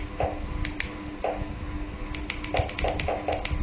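Small plastic buttons, as on a remote control, clicked as the projector's file menu is stepped through: a few spaced clicks in the first half, then a quick run of about a dozen in the last two seconds.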